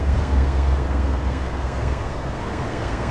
Galatas, Crete, church in the jetty
inside the little church on a jetty
Galatas, Greece